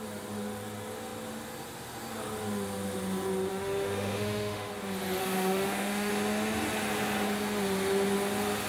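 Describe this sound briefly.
Electrolux Cyclonic Lite bagless upright vacuum cleaner running over carpet, its motor whine dipping and rising as it is pushed, with the brushroll working the pile.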